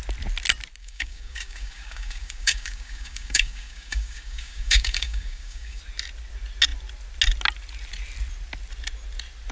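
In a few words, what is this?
ice axe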